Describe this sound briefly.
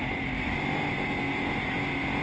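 Sprintcar's V8 engine heard on board, loud and unbroken.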